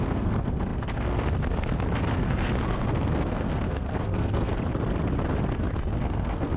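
A BMW F650GS motorcycle being ridden, with steady, heavy wind buffeting on the microphone over the running engine.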